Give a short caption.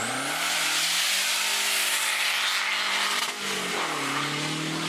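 Fiat 127's turbocharged 2.0 16-valve engine revving hard, its pitch swinging down and up several times.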